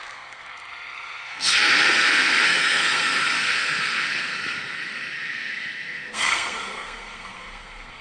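A loud hiss of rushing air sets in suddenly about one and a half seconds in and slowly fades, then a second, shorter burst comes near the end. It is one of the wind-like noise sounds of an experimental sound piece for trumpet and soprano saxophone.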